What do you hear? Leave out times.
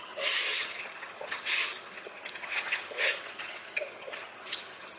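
Slurping and chewing instant jjajang noodles.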